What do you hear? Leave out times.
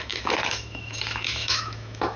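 Clear polythene bag crinkling and rustling in short, irregular bursts as it is handled and opened by hand.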